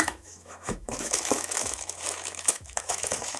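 Clear plastic bag crinkling and rustling around a car amplifier as it is handled and pulled from its cardboard box, with irregular crackles throughout.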